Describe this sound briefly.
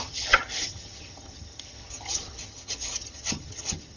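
A cloth rubbing over a motorcycle's front brake caliper and wheel rim in irregular wiping strokes.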